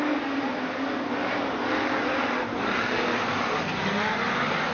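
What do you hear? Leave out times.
A pack of street stock race cars racing on a dirt speedway oval, their engines running hard in a steady loud drone whose pitch rises and falls.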